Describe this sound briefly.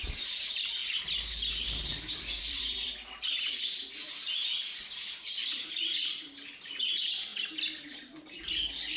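A flock of caged budgerigars chattering and chirping continuously, many birds calling at once.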